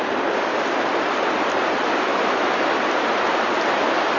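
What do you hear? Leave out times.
Rushing river rapids.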